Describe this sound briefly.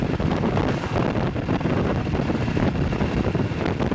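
BSA WM20's 500 cc side-valve single-cylinder engine running steadily at road speed, heard from the rider's seat.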